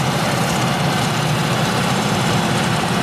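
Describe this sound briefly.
Claas Jaguar 970 self-propelled forage harvester with its MAN V8 engine running under load while chopping sorghum: a loud, steady heavy drone with a constant whine, joined by the engine of the tractor pulling the trailer alongside.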